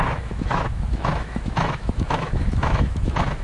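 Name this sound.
horse hooves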